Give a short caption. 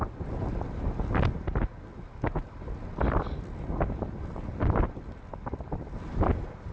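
Wind buffeting the microphone of a camera riding on a moving recumbent trike.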